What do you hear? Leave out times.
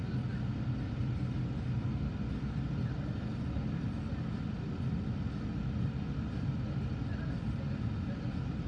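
Freight train's covered hopper cars rolling past a grade crossing, a steady low rumble heard from inside a car.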